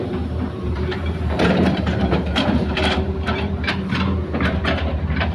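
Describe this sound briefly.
Hitachi hydraulic excavator digging soil: its diesel engine runs steadily under load, with repeated irregular clanks and scrapes as the bucket works the earth.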